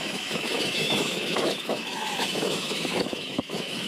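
R/C monster trucks racing over dirt: a steady high motor whine with scattered clatter and knocks from the trucks hitting the ground and jumps, the sharpest knocks a little past three seconds in.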